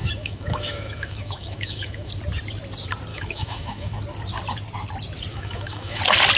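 Water dripping and trickling off a wet dog into shallow canal water, faint and irregular. About six seconds in, a brief loud splash.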